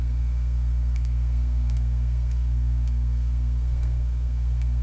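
Steady low mains hum, with faint scattered clicks of a computer mouse, the loudest a quick pair about four seconds in.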